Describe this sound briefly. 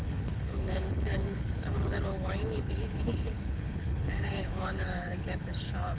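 Loud, steady low rumble of road and engine noise inside a moving car's cabin, under a woman's talking.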